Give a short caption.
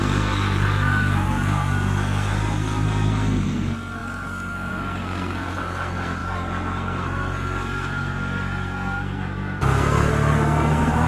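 Kubota B2261 compact tractor's diesel engine running under load as the tractor drives fast over bumpy ground, with a high whine above the engine note.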